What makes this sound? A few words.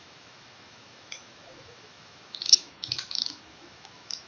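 computer mouse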